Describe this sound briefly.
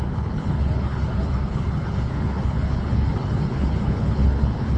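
Steady low rumble with a fainter hiss above it and no distinct events.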